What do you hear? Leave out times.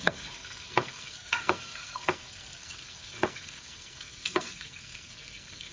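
Knife slicing fresh ginger on a wooden cutting board.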